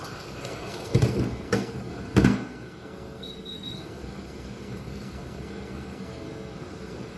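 A glass pan lid knocking three times against a frying pan as it is set down, then a short run of high beeps from the induction cooktop's touch controls, over a steady low hum.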